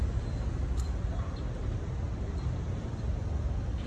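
Steady low outdoor rumble, with a brief rising voice near the start and a few faint clicks.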